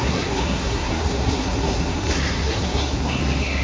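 Outdoor garden ambience: a steady low background rumble with a few faint bird chirps, about two and three seconds in.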